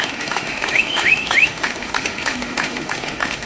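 Applause from a small crowd: scattered, irregular hand claps.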